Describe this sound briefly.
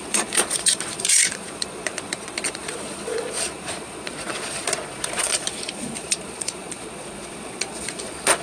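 Cardboard toy box and its clear plastic blister tray being handled: scattered taps, scrapes and rustles as the box is turned over and opened and the tray and paper leaflet are slid out.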